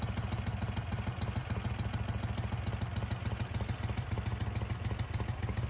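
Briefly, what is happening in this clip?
1940 Harley-Davidson Knucklehead's overhead-valve V-twin engine running steadily at idle, a fast, even lope of exhaust pulses.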